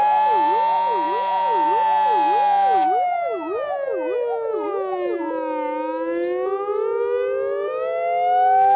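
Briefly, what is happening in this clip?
Several fire engine sirens sounding at once.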